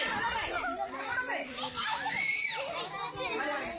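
A group of children talking and shouting over one another, many high voices at once.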